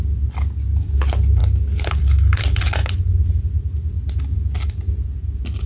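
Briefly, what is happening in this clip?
Lego pieces being handled and clicked together, with a plastic parts bag crinkling and tearing: irregular sharp clicks and crackling over a steady low hum.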